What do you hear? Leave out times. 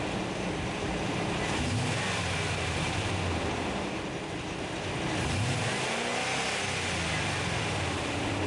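Chevrolet Silverado 3500's 5.7-litre V8 revved several times.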